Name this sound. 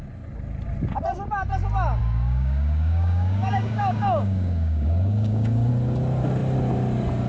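4x4 engine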